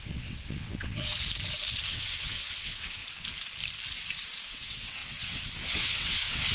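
Sizzling and frying from a cast iron skillet over a campfire, as a steady hiss over a low rumble, with a few sharp crackles near the end.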